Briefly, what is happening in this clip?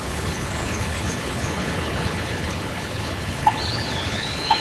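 Steady rain falling.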